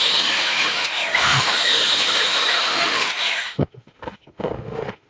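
Small handheld electric circular saw cutting into a wooden board to make a hand-grip slot, then switched off and winding down about three seconds in. A few short knocks follow as the tool and board are handled.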